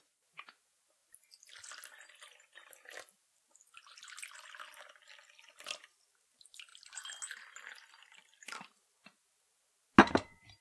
Serving coffee or tea - Bluebird 104-111
Putting cups down. Pouring into cups. At 0:40, taking a sip. At 0:48, chinking cups together to go ‘cheers’.
Original stereo Foley recorded summer 2021 in London and Essex, UK for Bluebird using paired Rode NTG-2 microphones.
Bluebird is a new, original, full-cast mystery/thriller audio drama series. A writer and his student probe the curious history of a remote English village: a burglar shot dead; an unaccountable tragedy on the train tracks; and the remnants of Cold War psychological experiments.
chinking, coffee, cups, pouring, serving, sip, tea